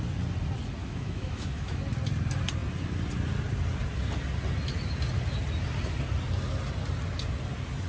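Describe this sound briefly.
Busy street ambience: a steady low traffic rumble, with scattered sharp clicks and knocks on top.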